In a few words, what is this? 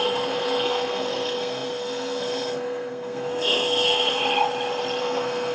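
wood lathe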